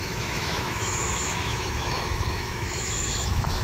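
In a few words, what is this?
insect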